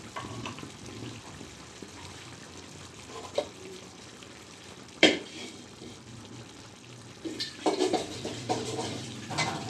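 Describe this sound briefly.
Scattered clinks and clatters of metal cookware and utensils.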